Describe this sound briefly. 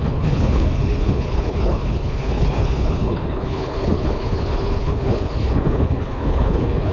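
Trek Marlin 7 mountain bike riding at pace over a cracked concrete road: a loud, steady low rush of tyre noise and wind buffeting the microphone, with no break.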